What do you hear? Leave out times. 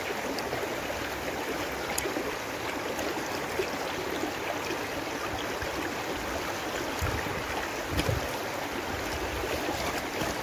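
Shallow rocky stream rushing steadily over stones.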